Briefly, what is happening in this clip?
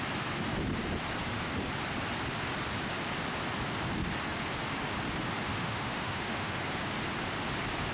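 Steady, loud rushing noise: an even hiss with no rhythm or pitch, like rushing water or static, with two faint ticks late on.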